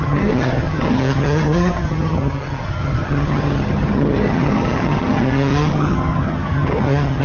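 Dirt bike engines revving hard. Their pitch climbs in quick repeated sweeps near the start and again near the end, with a lower engine note that falls and rises again in between.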